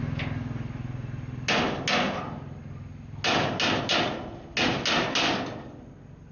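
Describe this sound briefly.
Hammer striking the rusty hinge of a 1999 Daewoo mini truck's steel side gate, in quick groups of two to four blows with a short metallic ring after each.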